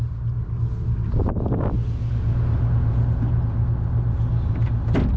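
Trawler's engine running steadily with a low hum while the anchor is hauled. A few short knocks and clunks sound over it at the start, about a second in, and near the end.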